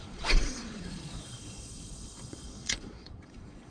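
A cast with a spinning rod: a swish as the rod whips and the line runs off the spool, its whir falling steadily in pitch over about a second as the lure flies out. About three seconds in, a sharp click as the reel's bail snaps shut.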